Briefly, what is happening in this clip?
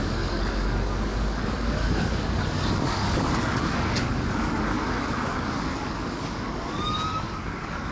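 Road traffic noise: a steady rumble of passing cars, with rustle and knocks from the handheld phone being moved.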